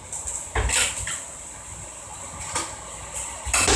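Kitchen handling noises: a knock about a second in, then a louder clatter near the end, over faint room tone.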